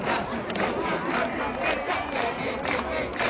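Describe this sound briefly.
A Kecak chorus of many men chanting the fast, interlocking "cak-cak-cak" rhythm, with single voices calling and shouting over it.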